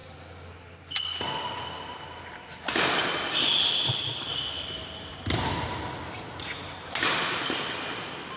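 Badminton rackets striking a shuttlecock in a rally, about six sharp hits one to two and a half seconds apart, each echoing in the hall.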